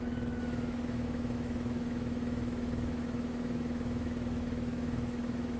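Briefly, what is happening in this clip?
A steady machine hum: a constant low tone with a fainter overtone over an even background noise, unchanging throughout.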